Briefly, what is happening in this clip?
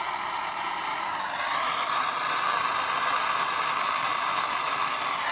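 Handheld gas torch flame hissing steadily as it heats a foil cup of motor oil until the oil smokes and catches.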